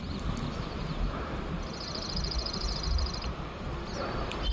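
A small bird singing a high, rapid trill three times, each trill a second or so long, with a few short rising chirps in between. A faint low rumble runs underneath and grows a little louder near the end.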